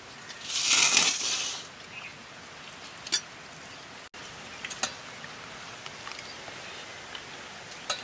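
A hand mixing rice and curry on a steel plate: soft rustling with a few small sharp clicks against the metal, and a short hissing rush about half a second in.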